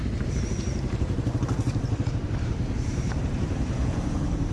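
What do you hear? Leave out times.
Motorcycle engines of passing Philippine tricycles (motorcycles with sidecars) running on a dirt road.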